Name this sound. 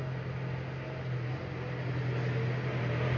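machine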